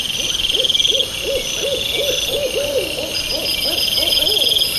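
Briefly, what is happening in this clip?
Night insects calling.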